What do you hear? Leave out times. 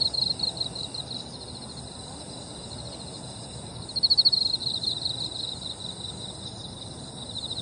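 Summer-night insects in grass.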